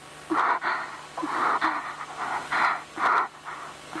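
A person sobbing in breathy, broken gasps, about two a second, each gasp catching briefly on the voice.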